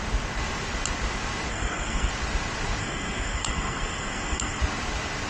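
Four faint computer mouse clicks, spread out over a few seconds, against near-silent room tone.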